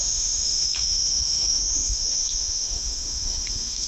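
A steady, high-pitched drone of insects, with a few faint clicks and a low rumble beneath it.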